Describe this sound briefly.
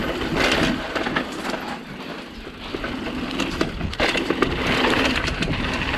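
Bicycle ridden over rough ground: tyres crunching and frequent rattling knocks from the bike, with wind buffeting the helmet or chest camera's microphone.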